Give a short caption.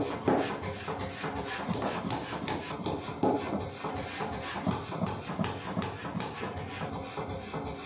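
Mechanical power hammer forging a red-hot steel hammer-head blank in a fast, even run of blows.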